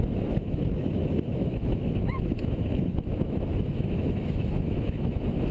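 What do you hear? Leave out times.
Wind buffeting the microphone of a camera mounted on a road bike riding in a pack: a loud, steady low rumble.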